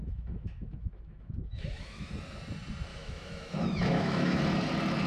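Cordless drill driving a screw into a metal roofing panel. The motor whines up about one and a half seconds in, then runs louder and heavier near the end.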